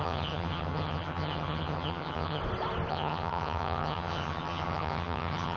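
Steady outdoor background noise with a low rumble and faint, scattered high chirps.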